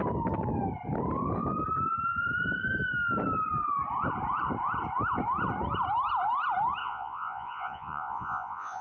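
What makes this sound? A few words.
siren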